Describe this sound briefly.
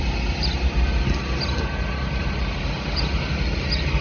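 Amtrak Superliner bi-level passenger train rolling across a steel truss railroad bridge: a steady low rumble, with light high clicks repeating at uneven intervals over it.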